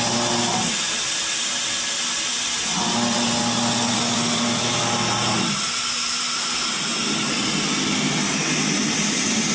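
2007 MultiCam 3000 Series CNC router's servo-driven gantry and head moving at high speed: the axis drives hum through several moves of a few seconds each, changing in pitch from move to move, over a steady hiss of air from the compressed-air-cooled spindle.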